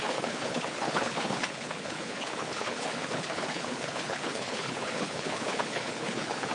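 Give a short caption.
Hail storm: heavy hail and rain falling hard, a dense, steady patter of countless small impacts.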